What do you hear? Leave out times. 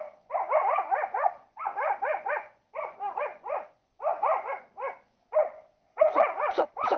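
Hunting dogs barking repeatedly in quick bouts.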